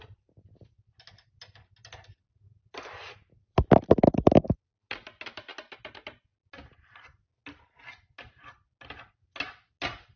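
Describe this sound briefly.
Ornate metal nail caps tapping and scratching on a wooden door and door frame: quick, irregular clicks and short scraping runs.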